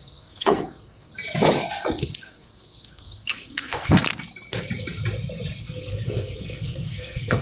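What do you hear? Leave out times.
Heavy rain falling.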